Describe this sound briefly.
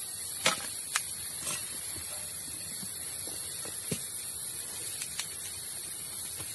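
A steady high-pitched chorus of forest insects, with a few light clicks and rustles of hammock gear being handled.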